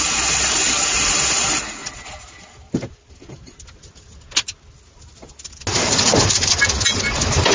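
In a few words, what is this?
air blower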